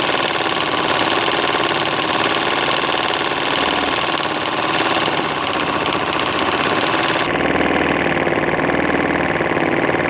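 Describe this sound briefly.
Hand-guided embroidery machine running steadily at speed, its needle stitching gold thread into fabric held in a hoop.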